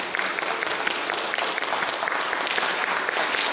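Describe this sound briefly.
Audience applauding.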